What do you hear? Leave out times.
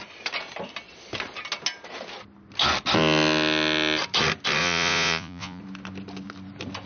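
Cordless drill running in short bursts, drilling holes into a stucco wall.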